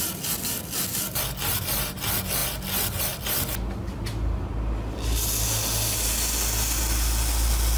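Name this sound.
wire brush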